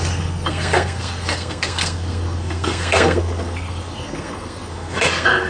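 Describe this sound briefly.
Stainless steel plates and bowls clinking as they are picked up and set down, several separate knocks, some with a short metallic ring.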